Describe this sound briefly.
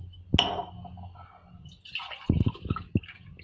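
Water poured from a steel glass into a pot of chickpeas in masala gravy, in splashing pours.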